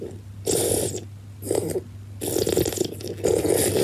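Wet mouth sounds of someone sucking on an ice lolly held in the mouth, in three or four short spells.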